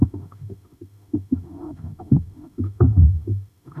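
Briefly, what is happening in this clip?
Wet prawn net being hauled hand over hand into a small fibreglass boat: irregular knocks, patters and slaps of net and water against the hull and deck.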